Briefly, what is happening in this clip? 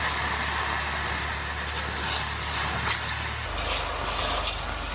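Water from a garden hose splashing and hissing onto a hot steel drum oven, boiling off as steam as the oven is cooled.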